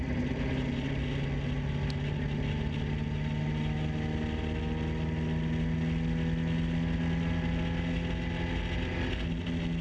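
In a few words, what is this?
car engine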